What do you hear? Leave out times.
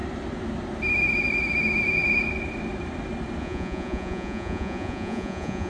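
A double-deck electric train standing at the platform, humming with a steady low rumble.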